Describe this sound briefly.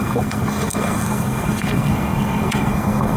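Bass boat sitting on the water with a steady low hum and a few sharp ticks and clicks.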